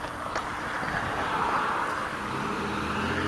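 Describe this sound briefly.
A car driving past on the street.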